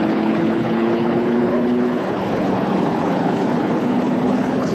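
Historic sports racing car engine pulling hard under acceleration, its note rising slowly over the first couple of seconds. A second rising engine note comes in near the end.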